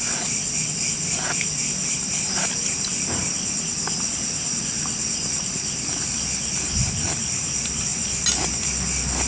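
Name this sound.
knife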